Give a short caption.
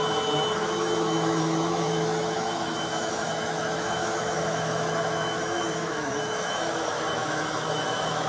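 Hoover WindTunnel High Performance Pet upright vacuum cleaner running steadily as it is pushed back and forth over carpet, a constant whine over the rush of air.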